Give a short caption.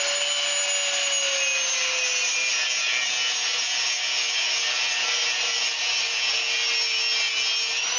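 Angle grinder with a cutting disc running and cutting into a steel ring on a stub axle held in a vise.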